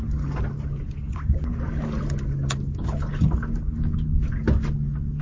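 Electric trolling motor humming steadily while pushing the boat at a slow troll. Scattered light clicks and knocks sound over it, the sharpest a little under four and a half seconds in.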